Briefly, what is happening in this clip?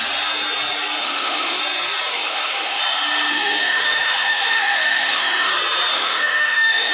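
CNC router spindle running at high speed and machining a wooden door blank: a steady high whine over a dense rushing cutting noise.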